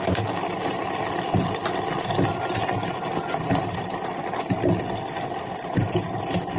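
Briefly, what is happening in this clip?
Peeled potatoes being set down one at a time on a wire trivet rack in a stainless steel pot: faint soft thuds and taps, about eight in all.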